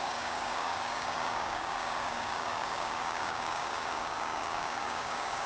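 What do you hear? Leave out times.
Cordless rotary hammer drill boring an anchor bolt hole into a concrete wall.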